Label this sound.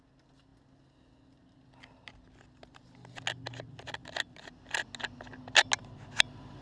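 vehicle engine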